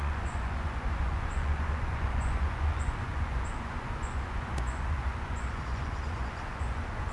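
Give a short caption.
Outdoor ambience: a steady low rumble.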